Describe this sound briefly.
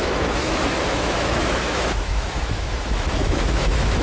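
Steady rush of a fast-flowing river.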